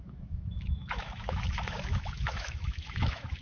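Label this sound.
water splashing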